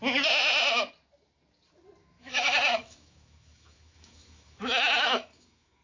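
A goat bleating three times, each call lasting half a second to a second, with a wavering, quavering pitch. The first call is the longest.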